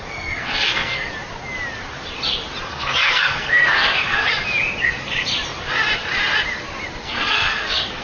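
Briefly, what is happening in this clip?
Birds chirping and calling all through.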